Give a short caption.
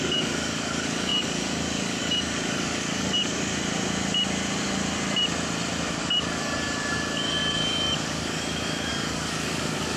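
RC transmitter flight timer running out.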